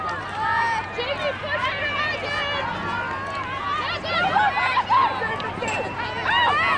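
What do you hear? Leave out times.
Overlapping shouts and calls from lacrosse players and sideline spectators, several high voices calling out across the field at once, none of it clear speech.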